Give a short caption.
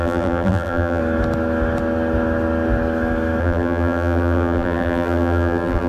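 Motorboat engine running steadily at cruising speed.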